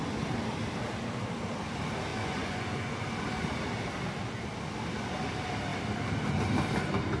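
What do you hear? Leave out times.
Two coupled Eurostar Siemens Velaro e320 high-speed trainsets passing through the station without stopping.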